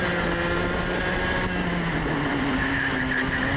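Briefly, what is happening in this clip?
Onboard Rotax Max 125 cc two-stroke kart engine at racing speed, its pitch climbing along the straights and dropping as the kart slows for corners, several times over, with steady rushing noise underneath.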